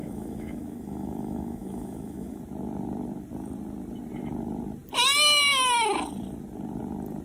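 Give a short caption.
Tabby kitten purring steadily while being stroked.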